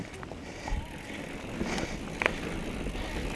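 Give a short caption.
Trek Remedy 7 mountain bike riding along a dirt trail.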